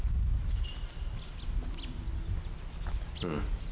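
Small birds chirping and calling among the trees, over a low rumble of wind on the microphone. About three and a half seconds in there is a brief falling, voice-like sound.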